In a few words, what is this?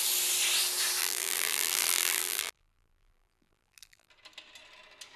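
shop vacuum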